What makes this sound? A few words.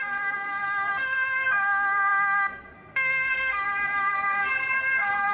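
siren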